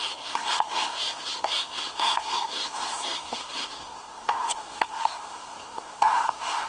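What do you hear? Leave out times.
Small knife cutting raw potatoes and carrot on a wooden log-slice chopping board.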